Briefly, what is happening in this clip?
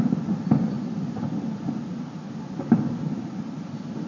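Distant fireworks exploding: about five muffled bangs at irregular intervals over a low steady rumble.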